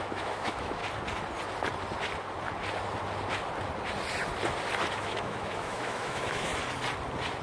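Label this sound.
footsteps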